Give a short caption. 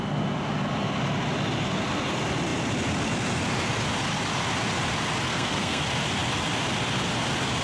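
E5 series Shinkansen bullet train pulling in and slowing almost to a stop.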